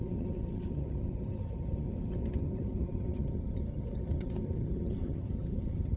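Steady low rumble of a taxiing Airbus A320-family airliner heard from inside the cabin: the engines and air system give a constant hum at a few fixed pitches, with a few faint clicks.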